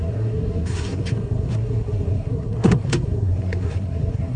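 Steady low rumble of a car's engine and tyres heard from inside the cabin as it rolls slowly, with a steady hum throughout. Two sharp clicks come about two and a half seconds in.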